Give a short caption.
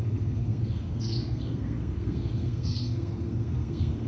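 Small birds chirping.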